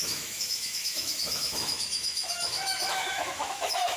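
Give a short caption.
Domestic fowl calling.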